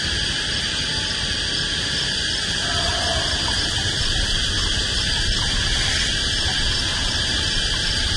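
A steady, high insect chorus from crickets or cicadas, unbroken throughout.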